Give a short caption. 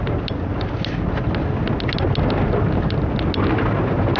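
2006 Holden Barina's four-cylinder engine revving up and down under hard driving, heard from inside the cabin, with tyre noise and frequent sharp ticks of loose stones striking the car's underside.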